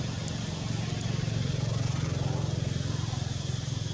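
A low engine hum of a passing motor vehicle, swelling to its loudest about two seconds in and then fading.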